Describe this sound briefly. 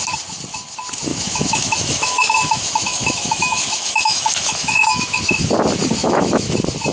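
A small metal bell on a goat jangling irregularly as a group of goats feed and jostle close by, with short scuffing and knocking noises among them.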